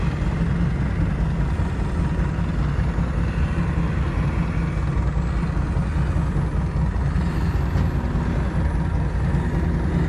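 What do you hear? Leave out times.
Long-tail boat engine running steadily under way, a loud low drone, with its propeller churning the water.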